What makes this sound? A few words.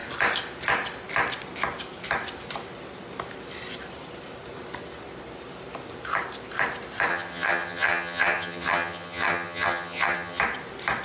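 knife chopping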